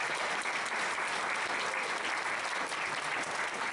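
An audience applauding steadily: many people clapping at once after a talk ends.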